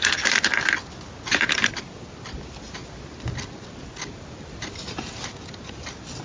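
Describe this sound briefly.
Thin laser-cut plywood puzzle pieces handled, pressed out of their sheet and fitted together: scattered light clicks and taps of wood.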